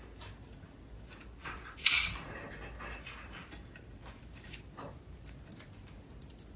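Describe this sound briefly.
Lovebird chirping.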